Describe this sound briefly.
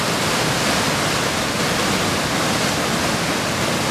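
Loud, steady rush of a swollen river in flood pouring over a rocky waterfall and churning through whitewater rapids.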